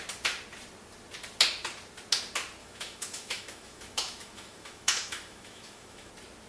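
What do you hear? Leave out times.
Two people's hands clapping and slapping together in a hand-clapping routine.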